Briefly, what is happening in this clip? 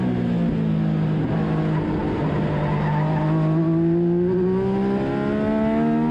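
Yamaha FZ09 three-cylinder motorcycle engine in a race car, running at high revs under hard acceleration, heard from inside the cockpit.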